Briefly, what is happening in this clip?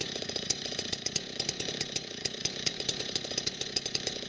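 Stihl two-stroke chainsaw idling steadily at an even speed, with no revving or load on it.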